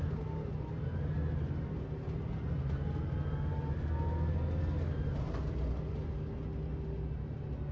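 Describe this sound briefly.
Scania L94UB city bus heard from inside the saloon: the engine runs at a steady low rumble.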